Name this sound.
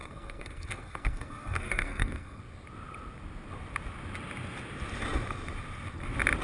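skis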